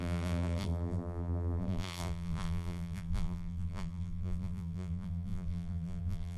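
Footsteps in sandals on a tiled floor: a louder scuffing step about two seconds in, then scattered light taps, over a steady low hum.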